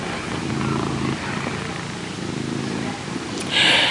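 Tabby cat purring close to the microphone, the purr swelling and fading with each breath. A short breathy noise comes near the end.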